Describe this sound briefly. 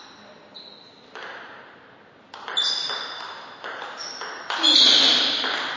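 Table tennis rallies: the ball clicking off the bats and the table in quick runs of sharp, ringing hits, three rallies with short pauses between points.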